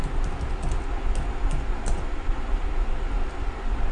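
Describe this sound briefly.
Computer keyboard typing.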